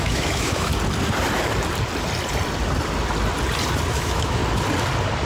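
Wind buffeting the microphone over open river water, with water sloshing around the legs of a person wading in the shallows.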